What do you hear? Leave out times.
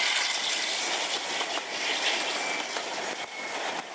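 Class 52 'Western' diesel-hydraulic locomotive D1010 and its twin Maybach engines running under power at the head of a train, heard from an open coach window behind it together with rail noise and wind rush. A high whine holds steady.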